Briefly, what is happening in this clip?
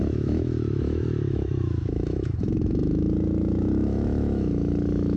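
Small dirt bike engines running close by, the pitch wavering and rising and falling with the throttle.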